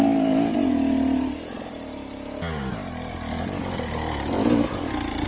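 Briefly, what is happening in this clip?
Enduro motorcycle engine revving up and down again and again as the throttle is worked on a climb.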